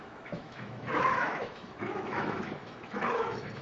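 Small senior dog growling in play over a toy: three short throaty growls about a second apart.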